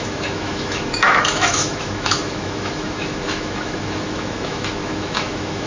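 Metal chopsticks and spoons clinking and tapping against ceramic bowls and plates while eating, in scattered light clicks. The sharpest clink comes about half a second in.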